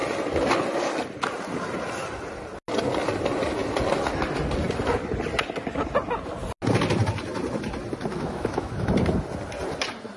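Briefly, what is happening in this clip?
Skateboard wheels rolling over concrete and paving slabs, with the clacks of boards popping and landing tricks. The sound changes abruptly several times as one clip cuts to the next.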